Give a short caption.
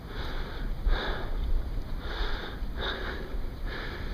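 A person panting close to the microphone.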